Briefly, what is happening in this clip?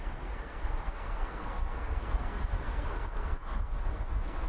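Road traffic on a multi-lane street.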